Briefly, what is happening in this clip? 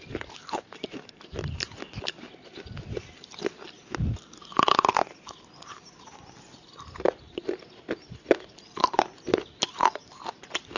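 Close-miked ASMR eating: crunchy food bitten and chewed with wet mouth sounds and irregular crackles right at the microphone.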